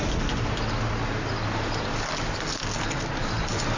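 Steady low rumble of city street traffic, with a sharp click at the very start and a few faint ticks and taps a couple of seconds in.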